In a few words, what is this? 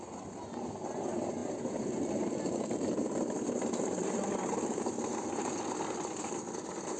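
hand trolley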